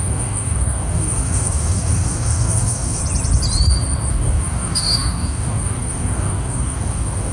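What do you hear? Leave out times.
Outdoor ambience of a steady, high-pitched insect drone.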